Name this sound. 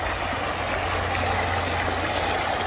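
splashing water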